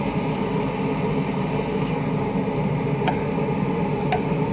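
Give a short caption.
Fried rice being stirred and turned in a large frying pan with a metal spoon, with a few clinks of the spoon against the pan, over a steady mechanical hum.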